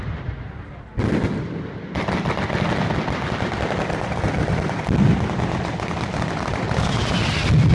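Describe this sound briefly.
Fireworks batteria alla Bolognese, a ground-level barrage of firecrackers and bombs going off.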